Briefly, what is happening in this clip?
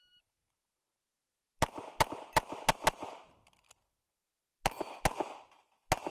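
Semi-automatic pistol fired in rapid strings of two to five shots, with short breaks between strings. After a few shots hit steel targets ring briefly.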